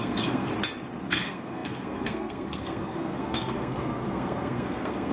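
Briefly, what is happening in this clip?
Spoons and forks clinking and scraping against plates as two people eat.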